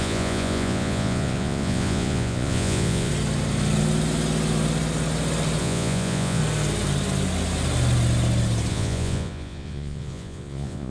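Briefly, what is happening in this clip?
Engine of a heavy military multi-axle off-road truck working hard and revving up and down as it climbs over sand mounds.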